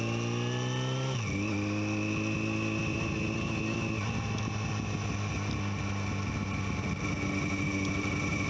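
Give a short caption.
Motorcycle engine running at road speed, its note steady with rising and falling revs.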